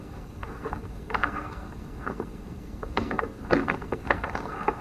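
Handling noise from a toy kit's packaging: a paper instruction sheet sliding and a clear plastic parts tray and bag crinkling, with small plastic parts clicking against each other. The clicks and crinkles grow busier and louder about three seconds in.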